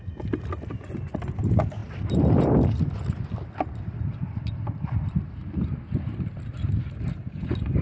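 A German Shorthaired Pointer panting and moving about right at the microphone, in an irregular rhythm with louder surges, while its collar hardware jingles and clicks a few times.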